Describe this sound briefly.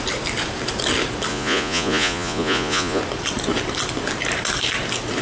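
Close-up mouth sounds of a person eating crispy fried chicken: bites and crunchy chewing with many sharp crackles.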